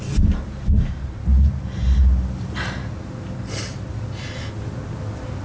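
A few dull low thumps, then a young woman's short, breathy sniffles and gasps, about four of them a second or so apart, as she starts to cry.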